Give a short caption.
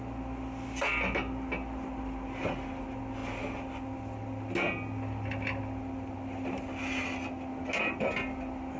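A few sharp metal knocks.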